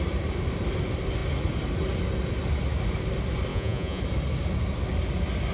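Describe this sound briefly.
Freight train of tank cars rolling over an elevated viaduct: a steady loud rumble of wheels on rail.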